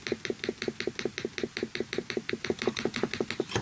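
A fast, even run of faint clicks from the computer controls, about nine a second, as an image is moved across the design screen; the clicking stops shortly before the end.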